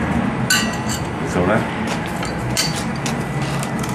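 Metal tools being handled, with two sharp metallic clinks that ring briefly, one about a second in and a louder one near three seconds, and a few softer knocks in between.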